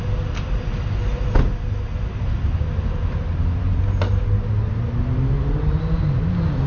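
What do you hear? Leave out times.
Motor vehicle engine running and traffic rumble.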